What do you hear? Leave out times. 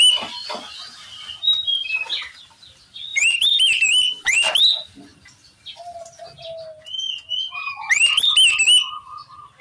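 Oriental magpie-robin singing.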